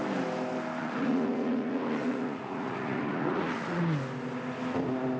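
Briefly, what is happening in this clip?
Porsche track cars at full throttle going by.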